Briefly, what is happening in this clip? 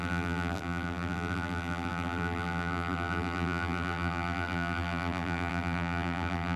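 Kubota ZT120 single-cylinder diesel engine of a two-wheel walking tractor running steadily with a rapid, even beat. It is under load, pulling a trailer as its cage wheels churn through mud and water.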